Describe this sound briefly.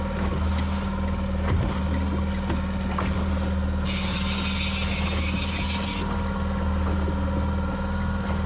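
Boat's outboard motor running steadily at trolling speed while a salmon is fought on a trolling rod.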